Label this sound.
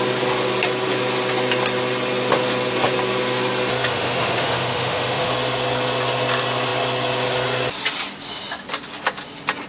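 hand tools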